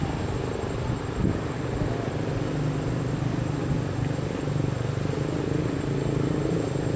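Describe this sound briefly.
A motor engine running steadily.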